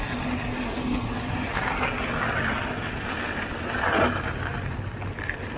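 Giant Trance X 29 mountain bike's tyres rolling over a gravel lot, a steady crunching rumble mixed with wind on the microphone, with a short louder burst about three and a half seconds in and a couple of faint clicks near the end.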